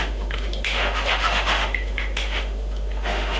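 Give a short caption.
Metal spoon scraping and pressing blended cucumber pulp through a wire-mesh sieve: a rapid, continuous rasping scrape that stops briefly a few times.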